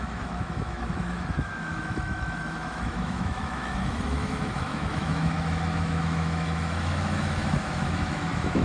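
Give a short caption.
Cat 950F II wheel loader's diesel engine running as the machine is driven.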